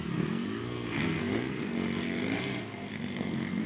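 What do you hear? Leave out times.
Motocross dirt bike engines revving as riders race around the track.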